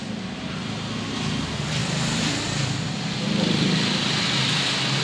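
A motor-driven sprayer runs with a steady hum under a hiss of spray mist, the hiss growing brighter near the end.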